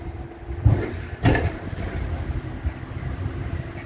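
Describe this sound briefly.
Low steady hum of a distant electric locomotive running, under a rumble of wind on the microphone.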